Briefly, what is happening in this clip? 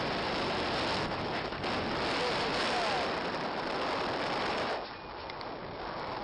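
Airflow of paragliding flight buffeting the pilot's camera microphone, a loud, constant rushing.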